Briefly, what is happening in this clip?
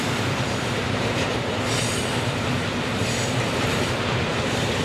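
Freight train passing: the wagons' wheels run over the rail joints in a regular clatter with some wheel squeal, over the low drone of two HŽ series 2062 diesel locomotives working hard uphill.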